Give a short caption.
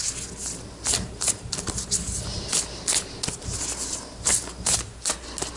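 A deck of Moonology oracle cards being hand-shuffled, giving faint, irregular clicks and light slaps as the cards slide and knock together.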